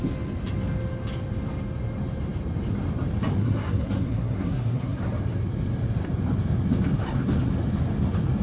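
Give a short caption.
Container freight train rolling past on its flat wagons: a steady low rumble of steel wheels on the rails, with scattered clicks and clacks as the wheels pass over the track, growing slowly louder.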